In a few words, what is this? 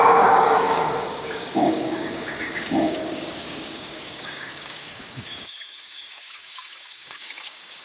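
howler monkey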